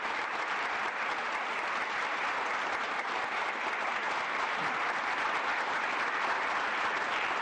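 A congregation applauding: steady, dense clapping of many hands.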